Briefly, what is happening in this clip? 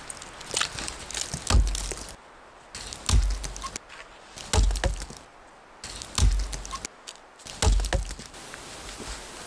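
Axe chopping into the base of a slender tree trunk.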